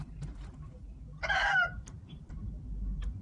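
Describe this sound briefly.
Chickens calling.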